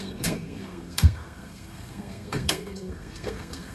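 A few sharp clicks and knocks, the last two close together, over quiet room sound.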